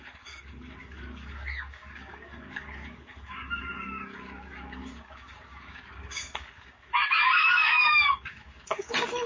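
A rooster crowing: a faint crow about three and a half seconds in, then a louder one lasting over a second near the end, followed by a few sharp clicks.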